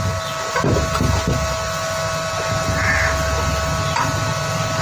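Light metal-on-metal taps of a tool against the cover nuts of a water pump motor, knocking them to free them: three quick knocks about a second in and a single sharp click about four seconds in.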